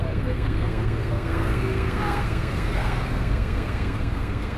Zhongshan District, Taipei City - Entrance to the market
Entrance to the market, Traffic Sound, Being compiled and ready to break businessman, Binaural recordings, Zoom H4n+ Soundman OKM II